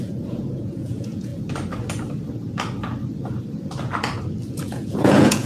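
Small hard objects clattering and clinking, a few light clicks at first and then a loud burst of clatter near the end.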